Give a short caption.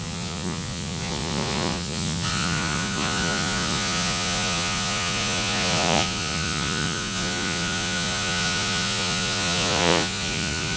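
Carpet extraction wand working over carpet: the extractor's vacuum runs with a steady hum and suction hiss as the wand is pulled across the pile, with occasional knocks from the wand head.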